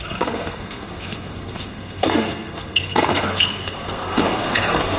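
Tennis rally: the ball is struck by rackets and bounces on the hard court, giving sharp pops roughly a second apart, with a couple of short squeaks of shoes on the court.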